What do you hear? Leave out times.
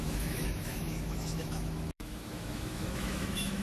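Steady engine drone and road noise of a car driving on wet streets, heard from inside the car.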